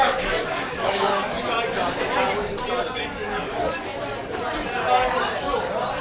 The Cove Inn Public House Portland Dorset UK